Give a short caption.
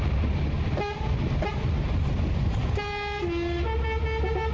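Hino 500 truck's diesel engine and wet-road noise heard from inside the cab, a steady low rumble with the hiss of heavy rain.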